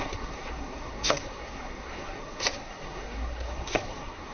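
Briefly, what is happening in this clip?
Kitchen knife cutting yard-long beans on a plastic cutting board.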